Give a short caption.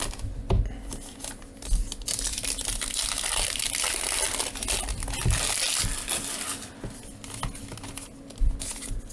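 Foil wrappers of Panini Phoenix football card packs crinkling and tearing as the packs are handled and ripped open, in irregular rustles with small clicks.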